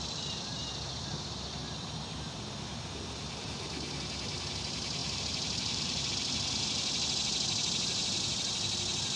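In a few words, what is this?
insects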